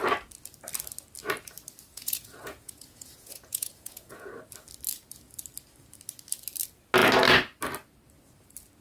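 Strung beads clicking and rattling together as they are rubbed in a terry-cloth towel, with the cloth rustling, in short irregular bursts. The loudest rustle comes about seven seconds in.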